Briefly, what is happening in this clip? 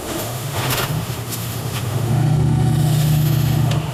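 Old Dodge pickup's engine running, heard from inside the cab.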